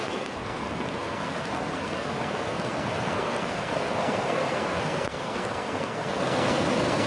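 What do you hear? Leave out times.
Rushing floodwater from creeks in spate, including a creek gushing out of a large culvert, and turbulent river rapids near flood crest. It is a steady roar of churning water that changes abruptly in loudness a few times.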